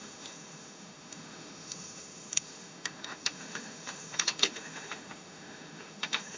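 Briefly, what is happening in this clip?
Metal wrench clicking and clinking against the lower-unit bolts of a Yamaha outboard as they are loosened, in a few short scattered clusters.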